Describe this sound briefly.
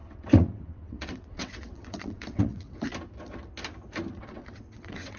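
A chainsaw chain being swapped by hand: an irregular run of metal clicks, knocks and rattles as the parts are handled.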